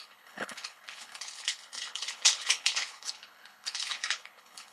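Under-eye mask packaging being opened and handled: a run of short crinkles and clicks.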